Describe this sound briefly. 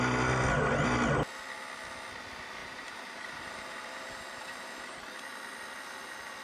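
Radio-controlled hydraulic excavator's electric hydraulic pump whining, its pitch shifting as the boom and bucket move.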